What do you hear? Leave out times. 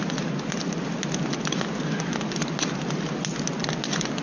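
Knife whittling a fork from a frozen, brittle cedar knot: scattered, irregular sharp little clicks and snaps as the blade cuts between the tines.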